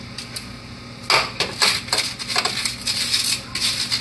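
A knife cutting through a crispy fried fruit lumpia on a cutting board: one sharp crunch about a second in, a few smaller crunches after it, then a crackly rustle of the fried wrapper.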